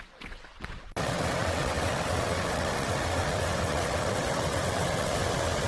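Running footsteps on a trail, then, about a second in, a sudden cut to the steady, loud rush of water over small river waterfalls, which holds unchanged.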